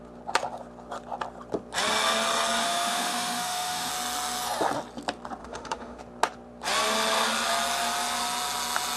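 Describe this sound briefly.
Cordless drill-driver with a hex bit backing out the case screws of a small smart speaker.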